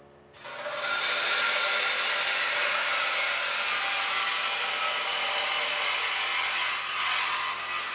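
Cordless reciprocating saw cutting through a steel exhaust pipe under a car, the cut that takes out the mid muffler for a mid-muffler delete. The saw starts about half a second in and runs loud and steady, easing off briefly near the end.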